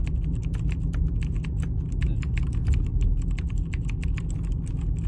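Computer keyboard typing: fast, irregular key clicks, several a second, over a steady low hum.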